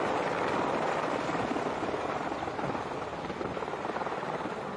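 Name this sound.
helicopter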